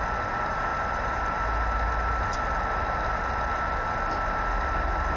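Steady background noise with no speech: a hiss, a thin constant high whine and an uneven low rumble.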